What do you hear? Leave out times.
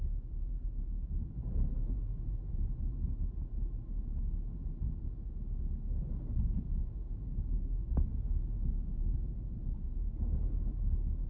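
Steady low road and engine rumble heard inside a car cabin at expressway speed.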